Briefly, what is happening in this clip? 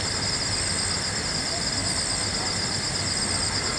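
Steady chorus of night insects, crickets among them.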